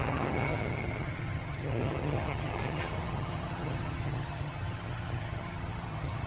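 Heavy, slow road traffic passing close by: a container truck's engine rumbling low, with cars and motorcycles going past.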